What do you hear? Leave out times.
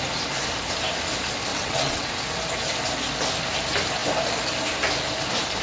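Pork, chicken liver and chayote sizzling steadily in a frying pan on a gas burner, with faint scattered crackles.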